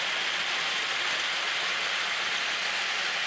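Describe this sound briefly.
Two battery-powered Plarail toy trains, an E5 Hayabusa and an E6 Komachi set, running together on plastic track. Their small motors and wheels on the plastic rails make a steady, even noise.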